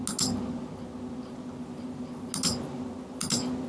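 Three computer mouse clicks, each a quick press-and-release pair, picking letters on an on-screen keyboard: one just after the start and two more close together near the end, over near silence.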